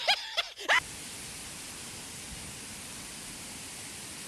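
A person laughing for about a second, cut off abruptly, followed by a steady, even rushing noise.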